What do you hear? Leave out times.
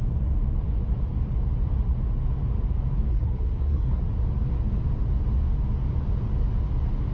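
Steady low rumble and rush of a Hayabusa bullet train running at high speed, heard from inside the passenger cabin.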